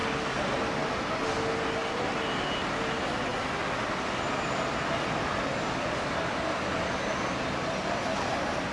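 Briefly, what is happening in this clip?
Steady street ambience of heavy road traffic, buses and cars, mixed with indistinct voices of many people.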